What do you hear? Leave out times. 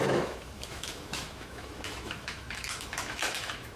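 Crinkling and rustling of a small yeast packet being handled: scattered sharp crackles and clicks.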